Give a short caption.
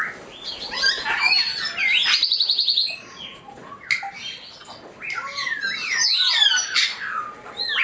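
A group of African grey parrots calling: many overlapping whistles and squawks that slide up and down in pitch, with a few brief lulls.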